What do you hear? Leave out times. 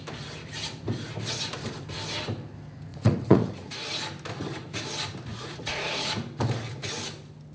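Metal bench plane shaving the edge of a hardwood board.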